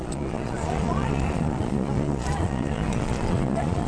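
Steady low rumble of a boat's engine and wind on the microphone, with faint voices in the background.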